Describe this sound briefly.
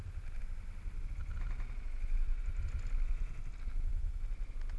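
Mountain bike rattling and its tyres running over rough dirt singletrack, with wind rumbling on the microphone.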